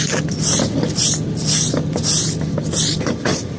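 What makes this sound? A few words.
broom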